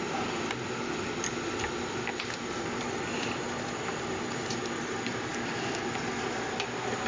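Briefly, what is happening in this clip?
A steady machine hum with scattered light clicks and knocks from hands working wiring and plastic parts at the front of a motorcycle.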